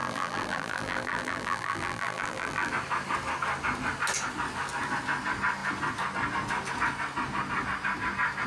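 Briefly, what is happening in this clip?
Sound decoder of an H0-scale DB class 023 steam locomotive model playing steady steam chuffing in a quick, even rhythm through the model's small loudspeaker as it runs.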